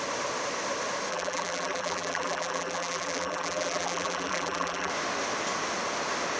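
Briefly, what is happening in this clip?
Diesel locomotives running steadily with a constant engine hum.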